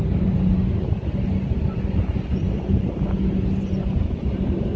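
Street traffic: a nearby motor vehicle engine running with a steady low hum over a dense rumble.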